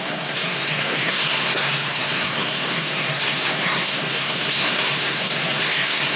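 Food sizzling in a hot frying pan: a steady hiss with scattered small crackles.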